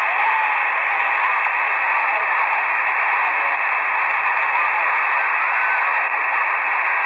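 Shortwave receiver static from a software-defined radio tuned to 7090 kHz in lower sideband on the 40-metre amateur band: a steady hiss cut off sharply above and below like a voice channel, with a few faint wavering tones in it now and then.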